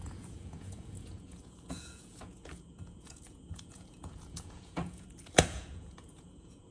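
Oiled pizza dough being turned and rubbed by hand in a plastic bowl: faint wet squishing and small scattered clicks, with one sharp slap or click about five and a half seconds in.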